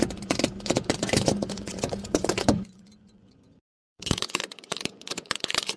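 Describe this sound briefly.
Hollow plastic toy fruits cracking and crunching under a rolling car tyre, in three bursts of dense snapping separated by short silences.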